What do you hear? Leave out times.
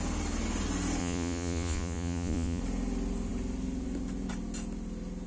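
A passing motor vehicle.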